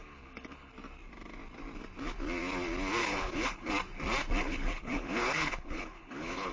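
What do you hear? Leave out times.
Two-stroke Honda dirt bike engine ridden up a steep, rocky single-track climb.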